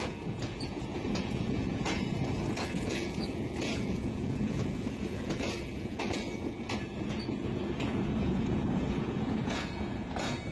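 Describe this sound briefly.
Bangladesh Railway intercity passenger coaches rolling slowly past close by: a steady rumble of wheels on rail, broken by irregular sharp clacks as the wheels cross rail joints.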